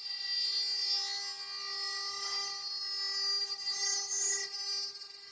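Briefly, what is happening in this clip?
Stone-carving CNC router's spindle running with a steady whine of several held tones while its water-cooled bit cuts into a stone slab, over a hiss of cutting noise.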